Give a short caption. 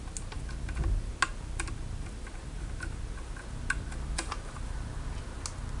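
Scattered small clicks and taps from handling laptop parts (the SSD drive in its cooling-foil wrap), irregular and faint.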